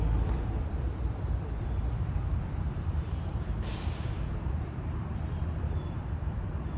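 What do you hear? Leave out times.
Steady low rumble of road traffic.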